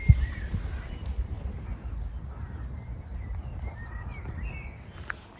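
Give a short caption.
Small birds chirping in short, repeated calls over a low rumble and a few thumps from walking outdoors.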